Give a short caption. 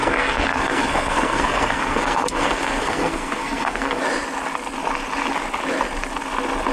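Bicycle tyres rolling over a loose gravel dirt road, giving a steady rumble of tyre and road noise.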